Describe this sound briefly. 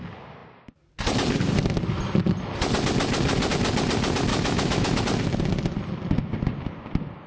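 Oerlikon 20 mm cannon firing.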